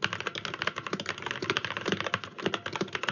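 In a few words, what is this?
mechanical keyboard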